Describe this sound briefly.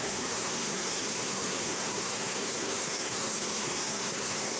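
Rocky mountain stream cascading over boulders: a steady, unbroken rush of water.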